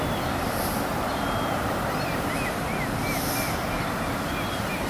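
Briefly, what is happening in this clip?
Steady low rumble of distant traffic.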